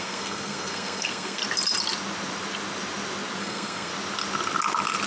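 Beer poured from a bottle into a glass: faint liquid pouring and splashing, louder for a moment about one and a half seconds in and again about four and a half seconds in.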